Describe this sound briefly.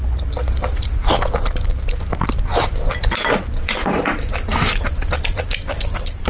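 Close-miked mukbang eating sounds: steady chewing and slurping of mouthfuls, with many quick clicks and clinks of wooden chopsticks against a glass bowl.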